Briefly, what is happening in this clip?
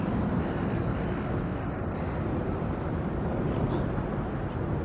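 Steady low rumble of city traffic.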